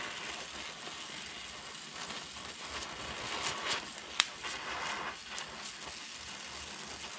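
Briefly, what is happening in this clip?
Oxy-acetylene welding torch burning with a steady hiss and crackle as thick steel plate is welded onto a truck frame, with a few sharp clicks along the way.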